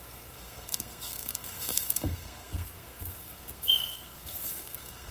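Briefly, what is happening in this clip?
Metal spoon scraping and clicking on a hot cast-iron tawa as ghee is spread over a chapati, over a faint sizzle. The clicks come irregularly.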